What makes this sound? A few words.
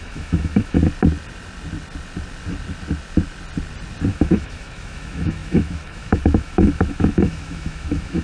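kayak hull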